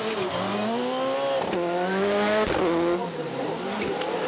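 Rallycross car engine accelerating hard, its note rising and dropping back at two quick upshifts, then easing off for a corner and picking up again near the end.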